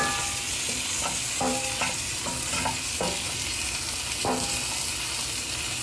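Diced onions sizzling in butter and olive oil in a skillet, stirred with a wooden spoon that scrapes across the pan bottom in short strokes, about eight times. The scraping works up the browned fond as the onions sauté.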